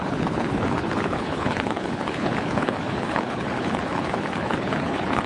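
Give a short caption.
Heavy rain falling steadily: a dense, even hiss of countless drops pattering close by.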